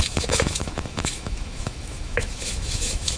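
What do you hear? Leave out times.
Hand-held stone pestle striking garlic cloves and onion pieces on a flat stone grinding slab, crushing them.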